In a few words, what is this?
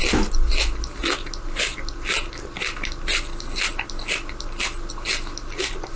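chewing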